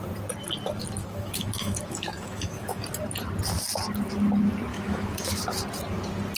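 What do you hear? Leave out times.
A person eating pakhala, rice soaked in water, by hand from a steel bowl: quiet chewing.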